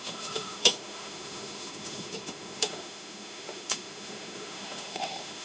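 A few light clicks and taps over quiet room tone as slices of bread are fitted into the metal cage of an antique electric toaster, the sharpest click about half a second in.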